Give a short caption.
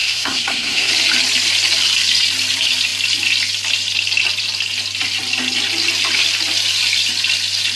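Hot oil sizzling steadily in a wok around deep-frying dried anchovies as they are scooped out.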